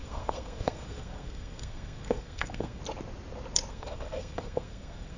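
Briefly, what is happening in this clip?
A person eating Korean spicy ramen: chewing and biting, with many irregular sharp mouth clicks and occasional crunches.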